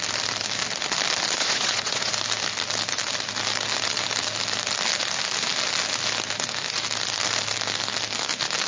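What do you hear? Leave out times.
Heavy rain falling, heard as a steady dense crackle of many small drop impacts close by.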